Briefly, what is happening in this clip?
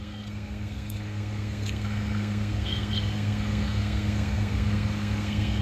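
Steady low electrical hum, like a fan or motor.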